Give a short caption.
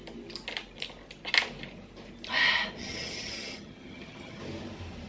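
Small sharp clicks of a metal pin and small snail shells as meat is picked out of stir-fried nerite snails.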